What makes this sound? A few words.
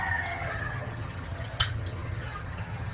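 rooster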